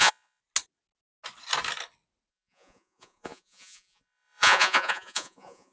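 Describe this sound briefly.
Dry river canes from a pergola cracking and clattering down onto stone paving as the sunshade is pulled apart.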